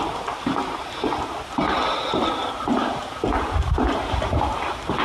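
Footsteps of a person walking on hardwood floors, a steady series of knocks about two a second, with heavier low thumps in the second half.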